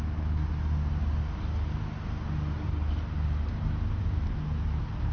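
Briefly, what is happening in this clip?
Outdoor street ambience.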